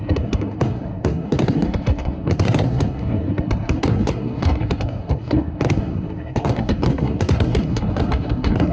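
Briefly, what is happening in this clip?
Aerial fireworks shells bursting in quick, irregular succession.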